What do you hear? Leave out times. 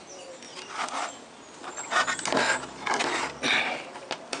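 Handling noise from a TV power supply circuit board being turned over on a workbench.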